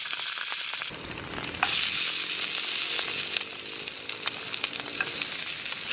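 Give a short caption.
Oil sizzling in a small frying pan over a portable gas stove, with scattered clicks of stirring.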